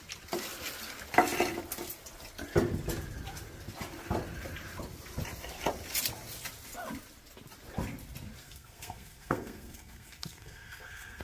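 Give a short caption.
Boots splashing and squelching through shallow muddy water and knocking on loose wet rock, as irregular steps, splashes and clatters inside a narrow mine tunnel.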